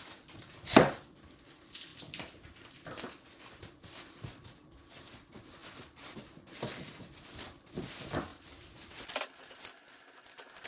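Clear plastic wrapping crinkling and rustling as it is pulled off a coiled EV charging cable, with scattered light clicks and one sharp knock about a second in.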